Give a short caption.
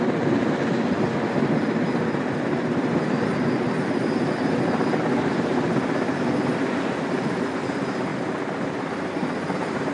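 Helicopter's rotor and engine running steadily, a dense unbroken sound with a faint high steady tone above it.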